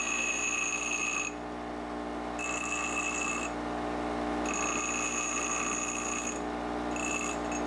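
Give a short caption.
Bench grinder running with a steady hum as a forged steel railroad spike is pressed against the wheel in repeated passes, each contact giving a high-pitched ringing grind.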